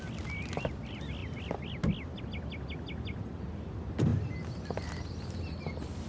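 Birds chirping over steady outdoor ambience, ending in a quick run of repeated chirps. About three and a half seconds in comes a single loud thud, a car door being shut.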